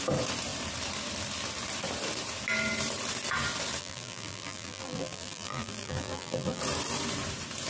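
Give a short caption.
Scrambled eggs sizzling in hot oil in a honeycomb-textured frying pan while a wooden spatula stirs and scrapes them, knocking against the pan many times over a steady hiss.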